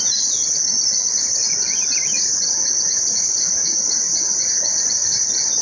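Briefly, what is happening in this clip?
Steady high-pitched chorus of crickets or similar insects.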